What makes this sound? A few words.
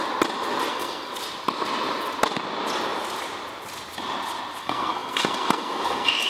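tennis ball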